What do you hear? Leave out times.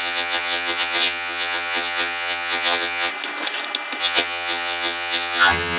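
Utensils clicking and tapping against the dish as sauce is mixed into cooked stir-fry instant noodles, many quick irregular taps.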